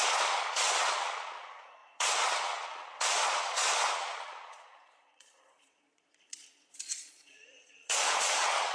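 Pistol shots fired in strings: two, then three, then after a pause with a couple of faint clicks, four in quick succession. Each shot is followed by a long fading echo.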